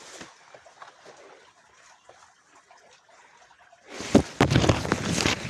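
Large elephant-ear leaves and stalks rustling and brushing against the phone as someone pushes through dense plants. It goes quiet with only faint crackles for a few seconds, then a loud crackling rustle with sharp knocks starts about four seconds in.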